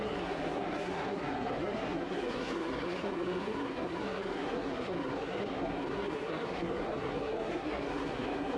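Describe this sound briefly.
Kawasaki R142A subway train pulling out of the station, a steady loud rumble of steel wheels on rails and running gear as the cars roll past.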